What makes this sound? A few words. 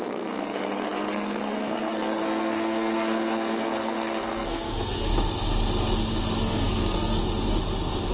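aircraft engine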